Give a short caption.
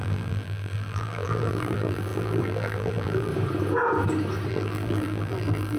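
Sodium hydroxide solution poured from a glass beaker through a glass funnel into a flask, a faint trickle of liquid.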